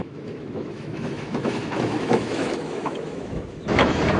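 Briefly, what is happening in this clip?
Wind buffeting the microphone over the rolling noise of a Hyper Explorer mountain bike's tyres on a boardwalk and a gravel trail.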